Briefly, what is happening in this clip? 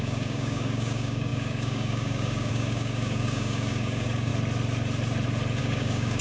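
Ride-on mower engine running steadily, growing gradually louder.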